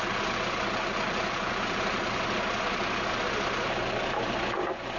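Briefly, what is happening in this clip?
Fire engine idling with a steady hum.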